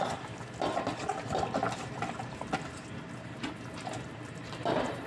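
Pork pochero broth simmering in an aluminium pot, broken by scattered light clicks and knocks from handling, with a sharper knock near the end.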